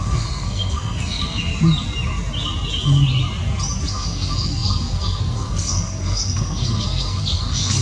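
Birds chirping: many short, high notes repeated throughout, some series stepping down in pitch, over a steady low rumble.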